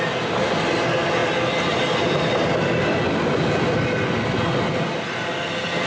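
Double-stack intermodal freight train's well cars rolling past: a loud, steady rumble and rattle of steel wheels on the rails.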